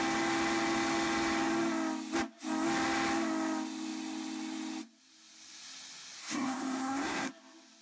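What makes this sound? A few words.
steam whistle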